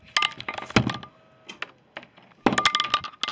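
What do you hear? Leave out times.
Handling noise from the camera being picked up and moved: irregular knocks, clicks and rattles, with a few sharp loud clacks.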